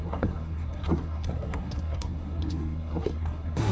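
Gentle water lapping with small splashes and ticks at a boat's stern step, over a steady low hum. Near the end it gives way to a louder rushing noise.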